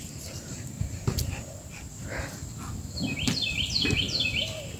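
An animal calling faintly: a quick run of about six high, down-slurred notes over a second and a half, a little past the middle.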